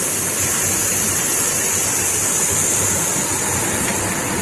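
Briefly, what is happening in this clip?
TAFA wire-arc spray gun spraying metal onto a turning hydraulic screw shaft, a steady hiss of its atomising air.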